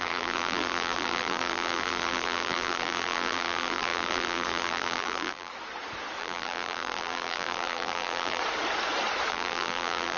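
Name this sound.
running water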